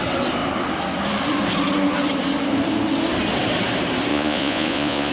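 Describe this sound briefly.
Nissan GT-R R35 drift car with an RB34DET straight-six swap, its engine held at high revs through a sustained drift, with tyre noise.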